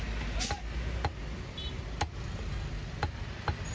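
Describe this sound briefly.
Butcher's cleaver chopping mutton on a wooden log block.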